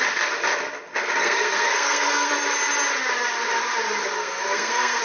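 Countertop blender pureeing a chunky pepper salsa: about a second of choppy, uneven running, a brief dip, then a steady whir.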